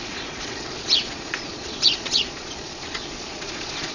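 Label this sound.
bird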